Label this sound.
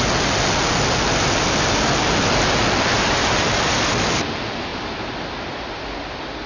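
rocket engine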